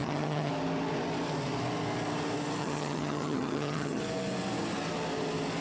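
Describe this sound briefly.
Engines of several dirt-track limited modified race cars running hard together during a race. Their pitches shift up and down as the cars lap the oval.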